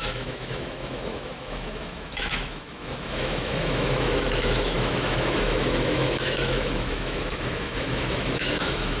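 A steel spoon clinking lightly against a glass bowl, about five separate clinks spread out, with soft handling noise between them.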